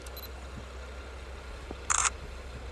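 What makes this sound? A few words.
diesel railcar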